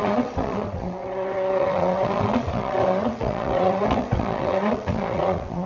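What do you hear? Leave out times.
Nissan GT-R R35's twin-turbo V6 revved hard again and again on a chassis dyno.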